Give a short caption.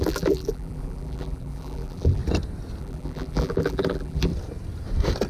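Irregular knocks and clatters on a plastic kayak deck as a freshly landed bass is handled and unhooked, the fish and the lure's hooks rattling against the deck.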